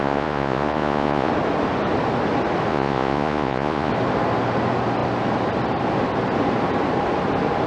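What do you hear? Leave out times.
Steady rushing background noise of a large stone-and-plaster mosque hall.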